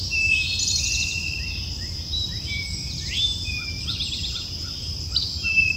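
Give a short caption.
Several wild songbirds chirping and trilling in short, frequent calls over a steady high-pitched insect drone.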